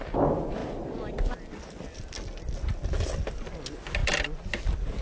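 Linked machine-gun ammunition belts being handled: the metal cartridges and links clink and rattle in many short sharp clicks, loudest in a cluster about four seconds in. Indistinct voices and a low wind rumble sit underneath.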